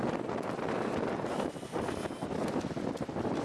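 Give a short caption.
Wind buffeting the camcorder microphone.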